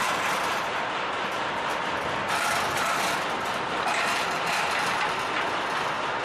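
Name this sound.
metal parts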